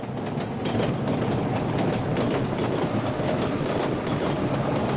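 Train running on rails, a rumble with repeated short clicks of the wheels, fading in and growing louder.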